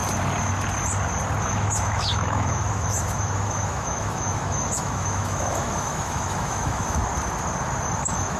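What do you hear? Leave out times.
Insects chirping: a steady, high, rapidly pulsing trill that holds one pitch.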